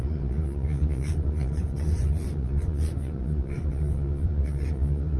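Marker tip making short, light strokes on sketchbook paper, a faint irregular scratching over a low steady background hum.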